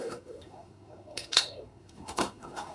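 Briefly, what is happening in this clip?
Box cutter slicing through packing tape on a small cardboard box: short scrapes and clicks.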